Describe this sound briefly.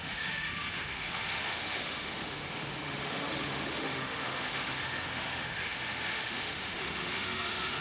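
Boeing 747-400's four turbofan engines spooling up for the takeoff roll: a steady rush of jet noise that grows gradually louder.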